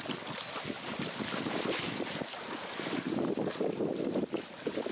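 Wind buffeting the microphone in uneven gusts, over the rush and splash of water along the hull of a Hobie Tandem Island sailing kayak under way.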